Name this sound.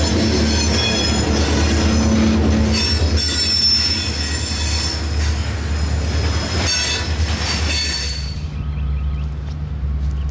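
train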